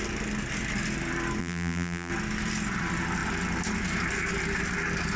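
Petrol-engined vibratory plate compactor running steadily on fresh asphalt, a continuous engine-and-vibration drone that grows a little louder toward the end.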